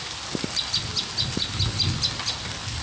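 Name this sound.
animal call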